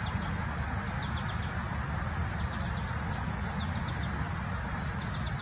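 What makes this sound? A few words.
crickets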